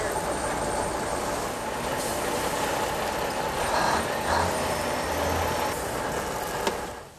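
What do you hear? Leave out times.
A heavy truck's diesel engine runs steadily as the truck moves on timber planking. The sound changes abruptly a few times.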